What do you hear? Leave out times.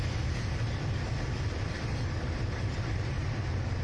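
Diesel locomotive of a standing passenger train idling, a steady low rumble with a hiss over it.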